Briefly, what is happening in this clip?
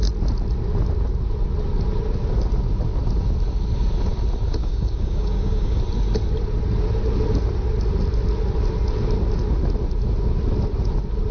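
Wind rushing over a bicycle-mounted action camera's microphone at racing speed, a loud, steady rumble, with scattered sharp clicks.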